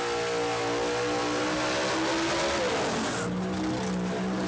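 Drag race car's engine revving hard and held at a high, steady pitch, then falling in pitch about three seconds in as the car passes close by, followed by a lower engine note.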